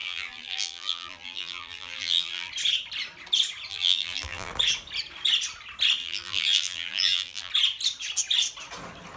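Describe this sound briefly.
A flock of budgerigars chattering without pause: many overlapping chirps, warbles and harsh squawks.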